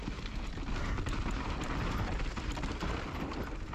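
Mountain bike riding fast down a loose, dusty dirt trail: a steady rushing noise with a low rumble and many small clatters and knocks from the tyres and bike over the rough ground.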